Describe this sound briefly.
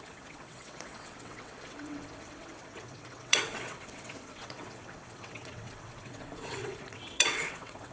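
Chicken-leg gravy simmering and sizzling in a metal wok on a gas stove, a steady hiss.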